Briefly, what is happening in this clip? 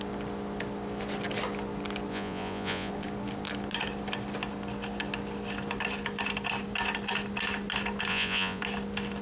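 Small metal clicks and scrapes of a flexible shaft's threaded fitting being handled and screwed onto a mini bench grinder's shaft mount.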